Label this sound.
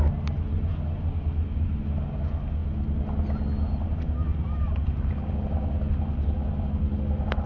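wind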